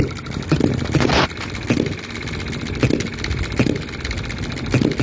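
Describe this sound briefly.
OKMO B01 3.4 cc four-stroke petrol hit-and-miss model engine running on its governor.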